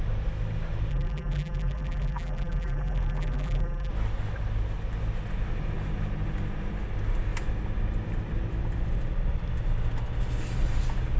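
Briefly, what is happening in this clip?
Ford Ranger FX4 Max pickup's diesel engine running steadily as it drives a rough dirt track, with tyre and road noise and a few short knocks and rattles from bumps.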